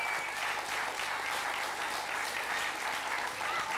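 Audience applauding: a dense, steady patter of many hands clapping, with a few thin held tones over it at the start and again near the end.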